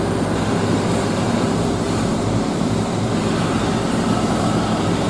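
Steady low hum with an even hiss: background room noise of the shop, with no distinct handling or filing sounds standing out.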